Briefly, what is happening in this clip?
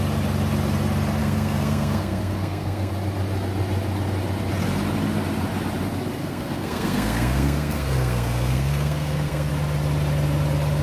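Diesel engines working hard while a Yanmar AW82V combine harvester, bogged down in deep mud, is pulled out on a chain.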